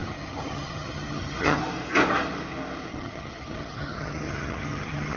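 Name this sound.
excavator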